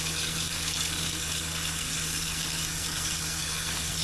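Water running steadily from a pull-down kitchen faucet into a stainless steel sink, splashing over a hand held under the stream, with a steady low hum underneath.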